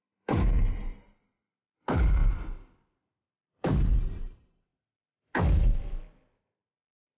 Magic Impact
impact, magi